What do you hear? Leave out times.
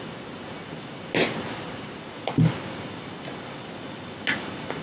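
Scattered soft clicks and a few dull thumps, about nine at uneven intervals, from a person signing in sign language without voice.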